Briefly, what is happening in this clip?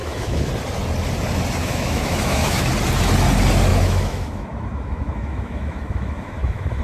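Cars driving through deep floodwater: the rushing wash and splash of water pushed aside by the wheels, swelling as each vehicle comes close.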